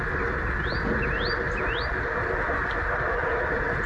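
A small bird chirping: three quick rising chirps about a second in, then a faint fourth, over a steady low background hiss.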